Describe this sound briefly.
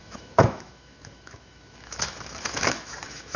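A deck of oracle cards being shuffled and handled.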